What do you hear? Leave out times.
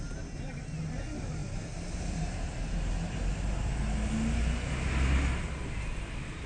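Engine and road rumble of a moving road vehicle heard from inside at an open window, with wind on the microphone.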